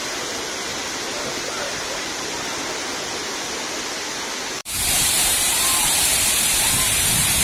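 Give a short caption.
Large waterfall cascading down a rock face, a steady rushing of falling water.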